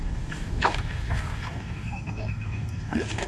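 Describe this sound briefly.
Small splashes and lapping water at the side of the boat as a small hooked striped bass is drawn to the surface on a fly rod, over a steady low rumble.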